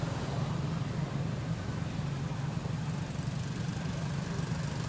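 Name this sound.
engine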